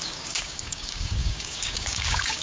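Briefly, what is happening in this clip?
Shallow muddy water sloshing and trickling as hands dig in the wet mud.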